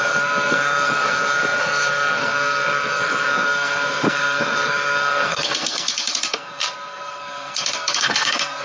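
Wooden mallet tapping rapidly on a wooden spoked wheel to seat the spokes into the hub and rim: quick runs of light knocks, about a dozen a second, from about five and a half seconds in and again near the end. Before that a steady hum, with a single knock about halfway through.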